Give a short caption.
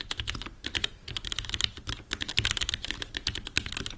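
Fast typing on a 60% mechanical keyboard built from a b.face PCB in an acrylic case, with lubed 55g Gateron Clear linear switches and GMK keycaps.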